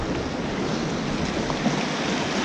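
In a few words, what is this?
waves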